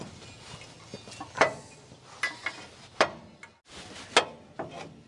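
Scattered sharp metallic clinks and knocks, about half a dozen, from hand tools and metal parts being handled while a transmission mount is fitted.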